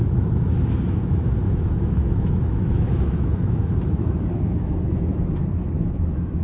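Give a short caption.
BMW M6 engine and tyre noise heard from inside the cabin while driving in traffic: a steady low drone.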